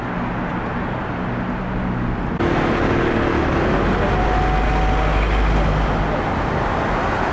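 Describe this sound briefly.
City street traffic.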